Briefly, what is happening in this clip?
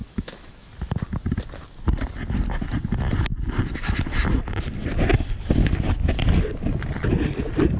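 Boots trudging through thick, sticky flood mud, a run of irregular dull steps and crunches.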